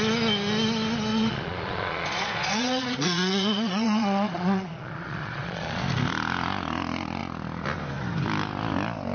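Motocross dirt bike engines running hard on a dirt track, their note wavering and rising and falling as the riders work the throttle.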